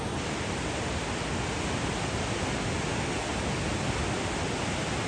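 A fast, silt-laden mountain river in spate rushing past, a steady, unbroken noise of churning water.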